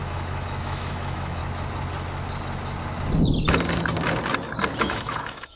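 Small DC motor of a toy concrete mixer running steadily with a low hum after being switched on. About three seconds in, a louder clattering and rattling joins it, then dies away just before the end.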